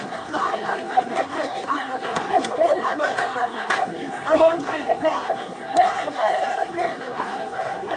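Many voices praying aloud at once in a large hall, overlapping into an unintelligible babble, with a few sharp clicks.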